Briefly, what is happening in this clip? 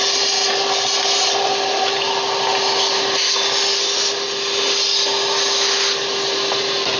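A vacuum cleaner switches on and runs steadily as it cleans waste toner from the drum cartridge's plastic parts, with rubbing and scraping as the parts are worked against the nozzle.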